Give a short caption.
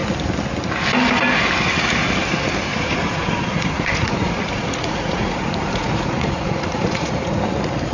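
Steady hiss of a wood fire burning in an open hearth and beef frying in an iron pan hung over it, with a few faint crackles.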